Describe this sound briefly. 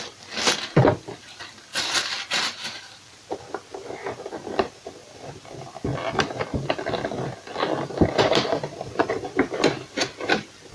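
Cardboard retail box and its packaging being handled: irregular rustling and scraping with a few sharp knocks.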